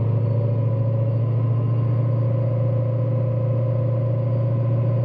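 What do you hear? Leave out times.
Supercharged Holden VX Clubsport 5.7-litre V8 running loud on a chassis dyno, held at a steady speed.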